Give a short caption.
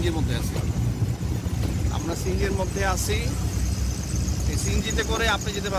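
CNG auto-rickshaw engine running as the rickshaw drives along a city road, heard from inside the open cab as a steady low rumble, with voices talking over it.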